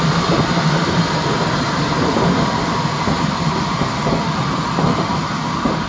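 Steam train running just out of sight: a steady rumbling rush with hiss that slowly fades away.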